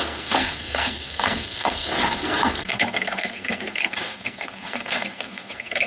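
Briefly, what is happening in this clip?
Wooden spatula scraping and mashing soaked moong dal around a nonstick pan in rapid, irregular strokes, the dal frying in ghee over a medium flame as it is roasted for halwa.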